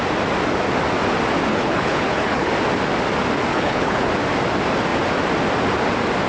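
Floodwater in a river in flash flood rushing over rapids and rock ledges: a steady, unbroken whitewater rush.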